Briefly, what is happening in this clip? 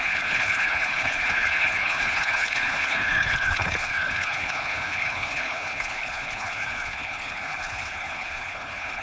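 Wheels of a dryland dog-training cart pulled by a husky team rolling fast over a dirt forest trail.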